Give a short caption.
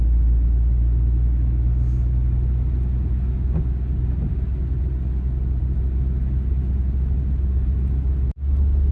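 Mazda3 driving along a road: a steady, loud, low rumble of the car in motion.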